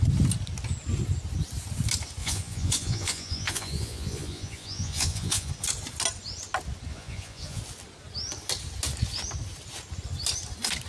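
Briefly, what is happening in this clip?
Scattered sharp knocks and clicks at irregular intervals.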